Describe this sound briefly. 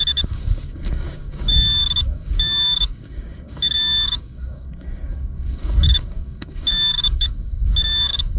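Metal detector's audio signal.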